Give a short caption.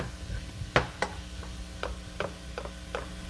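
Shrimps cooking in coconut oil in a pot with garlic and onion.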